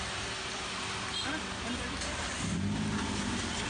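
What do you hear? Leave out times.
A car engine idling steadily.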